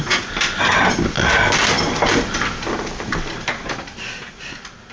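A person blowing out birthday candles: a series of irregular breathy puffs that fade away toward the end.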